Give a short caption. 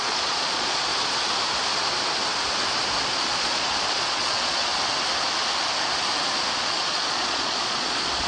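Heavy rain pouring steadily: a dense, even hiss of rainfall and running water.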